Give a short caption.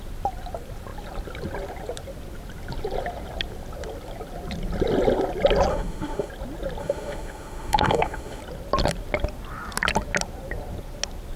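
Muffled underwater sound picked up through a waterproof action camera: a low steady rumble of moving water with faint scattered clicks and gurgles.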